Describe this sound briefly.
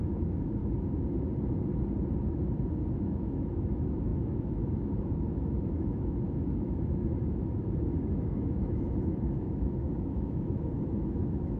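Steady cabin noise of an Airbus A320-232 heard from a window seat over the wing, as the airliner descends towards landing: a low, even rumble of its IAE V2500 engines and the airflow, with a faint steady tone above it.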